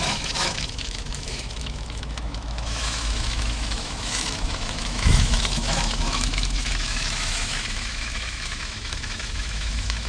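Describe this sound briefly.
Bacon-wrapped burgers sizzling on the grate of a Big Green Egg kamado grill, with a metal spatula scraping under them as they are lifted off.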